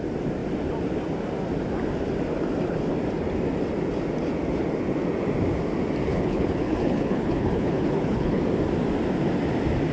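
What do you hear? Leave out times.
Ocean surf washing over the sand with wind buffeting the microphone: a steady rushing noise.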